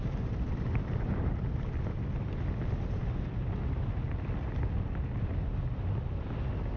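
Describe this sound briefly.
Wind buffeting the microphone of a camera moving along a dirt trail: a steady low rumble.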